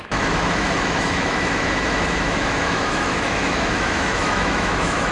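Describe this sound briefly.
A Hitachi electric suburban train at the platform with its motors and equipment running: a steady loud rushing rumble with a few held whining tones.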